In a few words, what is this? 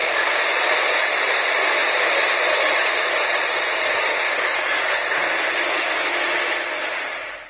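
radio static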